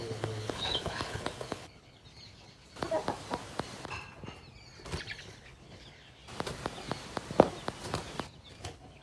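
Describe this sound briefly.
Young Aseel chickens sparring: faint scuffling and wing flaps.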